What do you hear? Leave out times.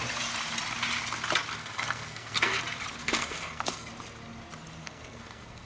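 Building demolition: crunching and breaking of concrete and debris.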